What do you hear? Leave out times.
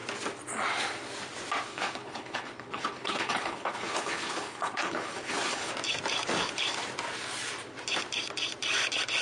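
Clear plastic blister packaging being slid and pulled out of a cardboard box: plastic and cardboard rubbing and scraping, with small clicks and knocks.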